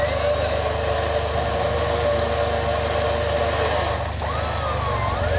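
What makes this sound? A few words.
winch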